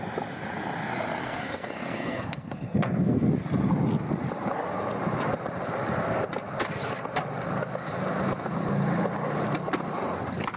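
Skateboard wheels rolling over smooth concrete in a steady, loud rumble, broken several times by sharp clacks of the board striking the ground.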